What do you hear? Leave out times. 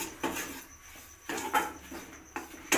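A long-handled steel spoon scraping and knocking against a steel kadhai while stirring dry roasted wheat flour.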